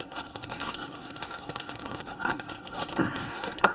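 Hand rummaging in a plastic zip-top bag of wristwatches: the plastic crinkles while the watches give a run of small clicks and clinks against one another, with a couple of sharper clicks near the end.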